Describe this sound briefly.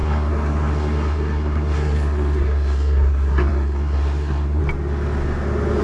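Excavator's diesel engine running at a steady speed.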